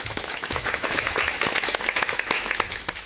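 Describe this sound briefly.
Small audience applauding: dense clapping that starts suddenly.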